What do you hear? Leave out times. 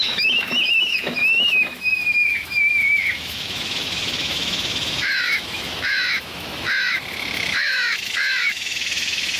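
Crows cawing.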